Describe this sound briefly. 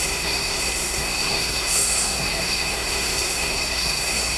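Insect chorus: a steady high trill that runs on unbroken.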